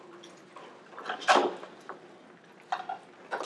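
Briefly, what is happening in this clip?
A quiet congregation during communion: scattered light clicks and taps, like small cups and trays being handled.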